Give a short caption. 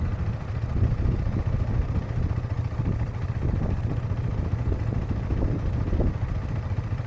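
Motorcycle engine idling steadily at a distance, a constant low hum with no revving.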